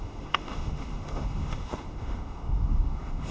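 Wind rumbling on a body-worn action camera's microphone, with scattered light clicks and rustles of hands handling line and fish, and one short, loud rustle just before the end.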